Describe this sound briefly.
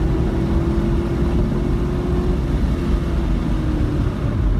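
Car engine at full throttle on a track lap, heard from inside the cabin.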